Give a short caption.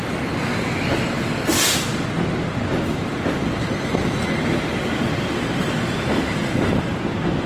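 Passenger train rolling past: steel wheels clattering over the rail joints and a steady running rumble.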